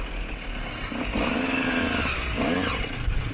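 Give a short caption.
Suzuki RM125 125cc single-cylinder two-stroke motocross engine under way, revving up and dropping off repeatedly as the rider works the throttle through the gears.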